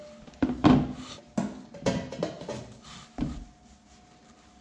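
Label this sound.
knife chopping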